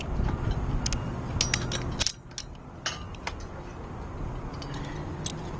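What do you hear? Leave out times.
Metal climbing hardware (carabiners, a rope grab and a rope descender) clicking and clinking as it is handled, many sharp clicks in no steady rhythm.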